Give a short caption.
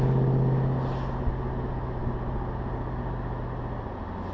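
Mercedes-AMG CLS 63 V8 exhaust heard right at the tailpipes.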